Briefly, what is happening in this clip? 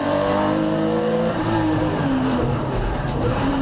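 Porsche 911 SC rally car's air-cooled flat-six engine revving hard and dropping back again and again as the cars are driven through corners and past.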